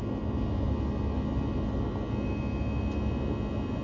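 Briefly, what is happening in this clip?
Airbus A320 jet engines at takeoff thrust, heard inside the cabin over the wing as the airliner lifts off and climbs.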